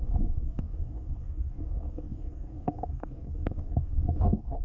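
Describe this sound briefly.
Muffled underwater sound of river water heard through a submerged camera.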